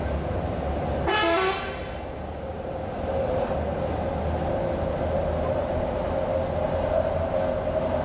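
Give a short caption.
Hino 500 truck's diesel engine running on the move, heard from inside the cab as a low rumble with a whine that rises and falls gently.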